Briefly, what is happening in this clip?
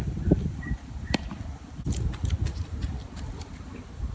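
A goalkeeper's kickout: quick footsteps on grass in a two-step run-up.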